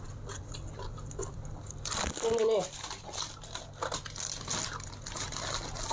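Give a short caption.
Eating by hand from a plate: chewing and mouth sounds, with scattered light clicks of fingers and food against the plate. A few short murmured voice sounds come through, over a steady low hum.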